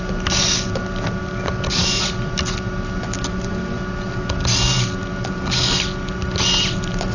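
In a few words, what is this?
screwdriver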